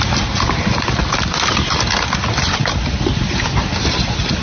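Fresh banana leaves rustling and crackling as they are folded and pressed into a parcel, with irregular sharp crinkles.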